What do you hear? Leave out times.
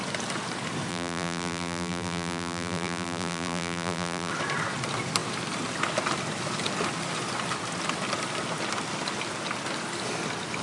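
Steady rainfall during a thunderstorm, with scattered ticks of individual drops striking a surface.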